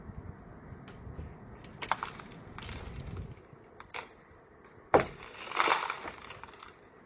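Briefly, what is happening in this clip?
A hand tool striking a glass door panel: several sharp knocks with glass cracking and breaking.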